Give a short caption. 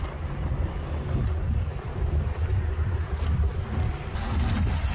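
Water from a garden hose, first running near a plastic bucket.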